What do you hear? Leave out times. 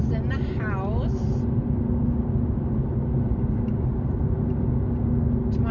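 Steady road and engine drone inside a moving car's cabin, with a low hum that holds one pitch throughout. A person's voice comes and goes over it several times without clear words.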